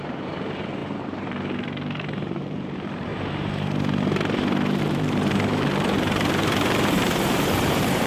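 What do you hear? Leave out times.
A CH-53E Super Stallion heavy-lift helicopter flies low and steady with its engines and rotors running.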